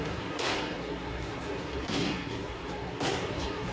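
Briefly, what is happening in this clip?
Kicks landing on a hand-held kicking paddle.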